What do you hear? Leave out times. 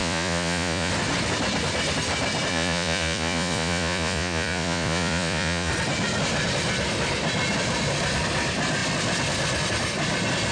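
A freight train's tank cars and covered hoppers rolling past, with a steady noise of steel wheels on the rails.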